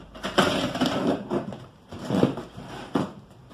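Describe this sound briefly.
Scissors slitting the packing tape on a corrugated cardboard box: irregular bursts of scraping and crackling tape and cardboard.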